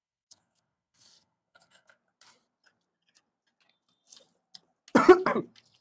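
A single loud cough, about half a second long, near the end, after a stretch of only faint small clicks and ticks from eating by hand.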